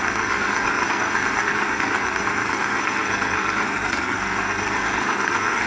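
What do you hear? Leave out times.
Lego Porsche 911 RSR RC car's electric drive running steadily, a constant mechanical whir with a thin high whine over it, heard from a camera mounted inside the car.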